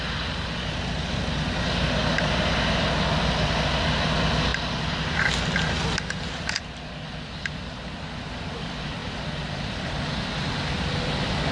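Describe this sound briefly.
Claas Lexion 770 combine harvester running while cutting wheat: a steady, loud drone of the engine and threshing machinery.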